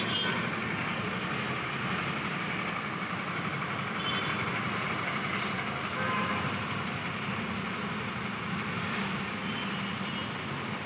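Steady road and engine noise inside a Hyundai i20's cabin as it drives through traffic, with a few short horn toots from other vehicles.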